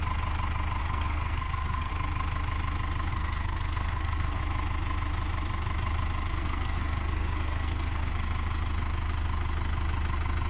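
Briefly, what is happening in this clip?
Mahindra Arjun Novo 655 4x4 tractor's diesel engine running steadily as the tractor drives slowly along.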